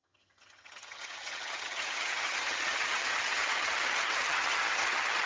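Audience applauding, fading in from silence about a second in and swelling steadily.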